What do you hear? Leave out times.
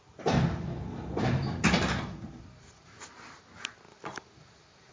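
Pneumatic doors of an EN57 electric multiple unit closing before departure.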